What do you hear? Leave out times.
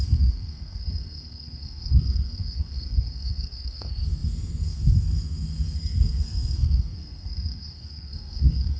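Looped ambient background track: a steady high chirring like crickets over a low rumble with irregular thumps.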